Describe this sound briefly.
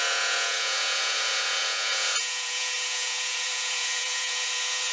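Metal lathe running, its spinning chuck and workpiece under a shop-made radius-turning tool, a loud steady machine whine made of many tones.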